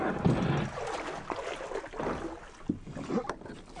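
Water splashing and sloshing around a canoe hull as the canoe is hauled in to the shore, with a few sharp knocks.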